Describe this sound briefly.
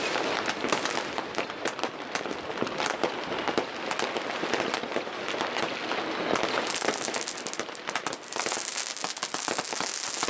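Many fireworks and firecrackers banging and crackling all over a town, an unbroken barrage of bangs.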